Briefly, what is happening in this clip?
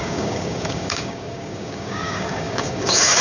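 Cordless drill-driver running in five short bursts, each spinning up to a steady whine, as it drives in the bolts of a Honda CD-70 engine's crankcase cover; light clicks of handling between bursts.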